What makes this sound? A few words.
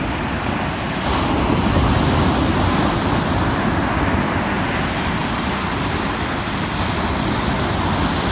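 ocean surf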